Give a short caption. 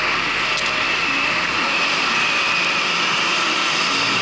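Electric enduro motorcycle on the move: a steady high whine from the electric drive over rough noise of tyres and wind.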